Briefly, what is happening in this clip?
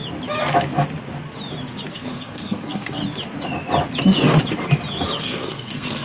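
Birds chirping in the background: many short, falling chirps repeat throughout.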